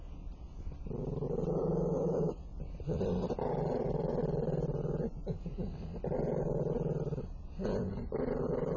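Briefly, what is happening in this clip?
A pet dog growling in long, low, drawn-out stretches, one after another with short breaks for breath, in protest at being dried off, which it hates.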